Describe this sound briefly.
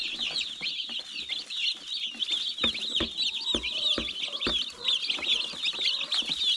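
A flock of young broiler chicks peeping continuously in a high, dense chorus.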